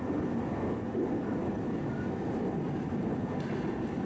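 Steady running noise of a commuter train heard from inside the car: the rumble of wheels on rails with some clickety-clack. The train runs through the tunnel and comes out into the open near the end.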